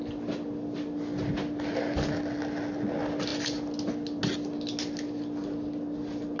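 Handling noise of plastic bowls: light knocks and scrapes, with a steady low hum underneath and one sharper knock about a second before the end.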